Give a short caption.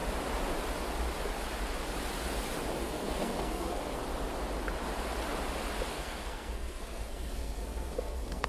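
Underwater water noise through a submerged action-camera housing.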